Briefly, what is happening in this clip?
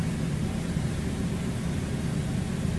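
Air conditioner blowing: a steady, low rushing rumble of air that does not change.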